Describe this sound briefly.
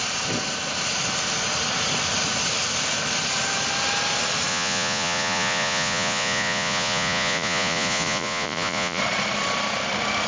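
MD 902 Explorer twin-turbine helicopter running on the ground with its main rotor turning: a steady turbine whine over rotor noise.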